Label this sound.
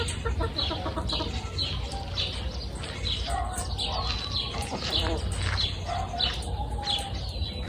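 chicken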